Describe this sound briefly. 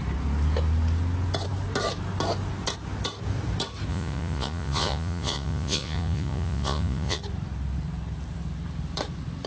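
Metal wok ladle stirring and scraping in a steel wok, with frequent irregular sharp clanks against the pan as sliced pork, chilies and basil are tossed over the heat, and a faint sizzle of frying. A steady low rumble runs underneath.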